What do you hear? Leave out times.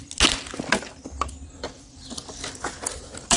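Sharp cracks and knocks of wood being worked by hand: branches snapping and logs knocking together as they are fitted into place.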